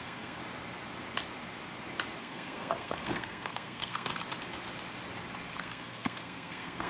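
Keystrokes on the Sony VAIO P's small keyboard: faint, scattered clicks, some single and some in quick runs, as a web address is typed. Near the end there is a brief soft rustle.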